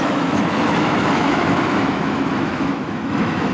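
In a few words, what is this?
excavator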